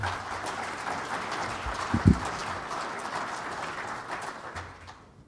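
Audience applause that dies away about four and a half seconds in, with one low thump about two seconds in.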